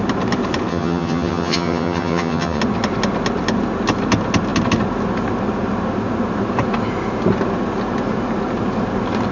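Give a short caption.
Steady hum inside a Mercedes-Benz S450's cabin.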